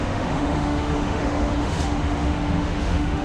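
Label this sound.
spray gun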